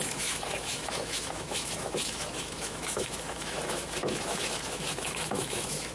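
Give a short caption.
Irregular light clicks and plastic rattles of a Phillips screwdriver working the retaining screws out of a car's plastic interior door trim.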